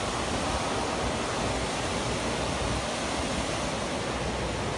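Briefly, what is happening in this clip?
Hurricane-force wind and heavy rain blowing steadily: an even, loud rushing noise with no breaks.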